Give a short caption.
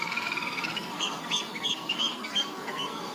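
Many birds calling at once in a dense, continuous chorus.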